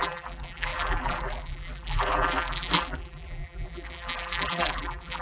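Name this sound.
water splashing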